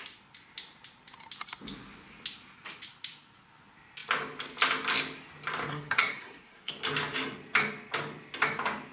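Mounting screws being set and driven by hand with a screwdriver into an ATM safe lock body and its steel mounting: scattered small metallic clicks at first, then from about halfway a busier run of clicks and scraping as the screwdriver works.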